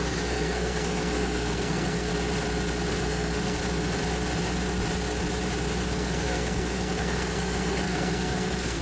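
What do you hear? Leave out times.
Tow boat's engine running steadily at towing speed over a steady hiss of wash and wind.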